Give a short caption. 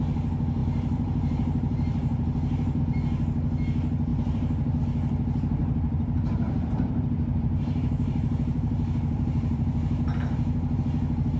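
Marine diesel engine running steadily at constant speed, a loud, even low drone.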